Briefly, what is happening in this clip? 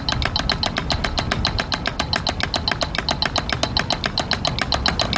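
Wooden drumsticks striking a drum practice pad in a fast, even stream of strokes at tempo 110, some strokes louder than others as accents in a stroke-type exercise.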